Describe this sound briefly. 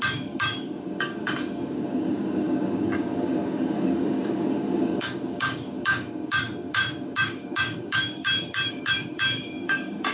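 Hammer striking a hand-held steel punch driven into the punched hole of red-hot steel to stretch the hole out over the anvil's hole, each blow a sharp metallic ring.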